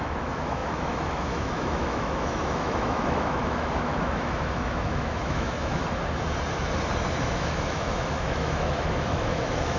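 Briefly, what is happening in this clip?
ChME3 shunting diesel locomotive, with its six-cylinder diesel engine, running steadily as it approaches slowly and grows a little louder.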